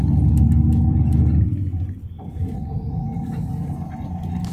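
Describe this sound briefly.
Cabin of a moving intercity bus: steady low engine and road rumble.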